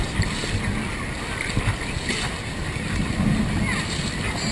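Small sea waves lapping and sloshing around a camera held at the water's surface, with a short rising cry at the very start and small splashes of a swimmer further off.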